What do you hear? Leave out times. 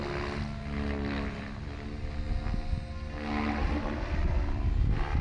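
Gaui X7 radio-controlled helicopter flying overhead. Its rotor and motor whine rises and falls in pitch over and over as it is thrown through tic-toc manoeuvres.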